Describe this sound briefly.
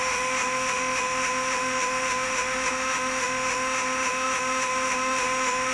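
Small LEGO electric motor running steadily, driving a Technic chain and sprockets that raise the lift's forks.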